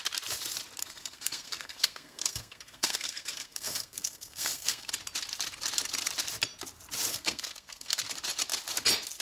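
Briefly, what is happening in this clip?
Ratchet wrench clicking in quick runs with short pauses as nylock nuts are run down onto the bolts that hold an aftermarket wave brake rotor to its carrier.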